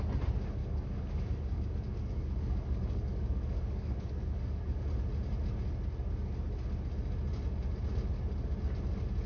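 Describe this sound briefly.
Steady low rumble of a V/Line N class diesel locomotive running at speed along the track, its engine drone mixed with the sound of wheels on the rails.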